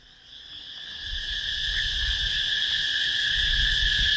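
Steady insect chorus, a continuous high chirring that fades in over the first couple of seconds, with a low rumble underneath.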